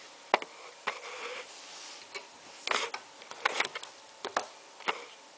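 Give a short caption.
Plastic clicks and knocks as the ABS plastic handle and muzzle ring of a rubber airsoft M4/M16 bayonet are worked onto the gun's barrel.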